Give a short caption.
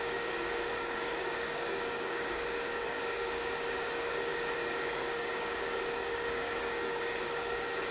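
Axpert-type 3 kVA hybrid inverter running on mains while charging.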